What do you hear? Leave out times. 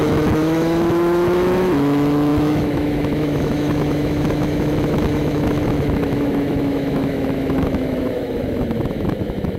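Praga DD2 kart's Rotax 125 cc two-stroke engine at racing speed, heard onboard, its pitch climbing on the straights and falling off into corners.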